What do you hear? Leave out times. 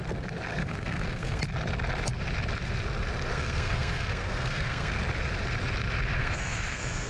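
Wind buffeting the microphone and tyres rumbling over gravel as a Zero 10X electric scooter is ridden.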